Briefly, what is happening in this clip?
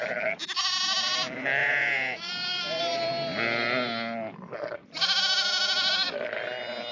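Ewes and young lambs bleating, higher and lower calls overlapping almost without pause.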